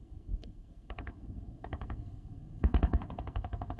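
Bursts of automatic gunfire, machine guns firing in rapid strings: two faint short bursts, then a loud burst about two and a half seconds in, quieter firing after it, and another loud burst near the end.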